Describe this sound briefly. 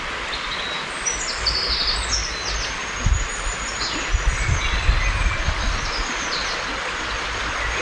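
Several woodland songbirds singing at once in spring, an overlapping mix of high chirps, whistled phrases and trills.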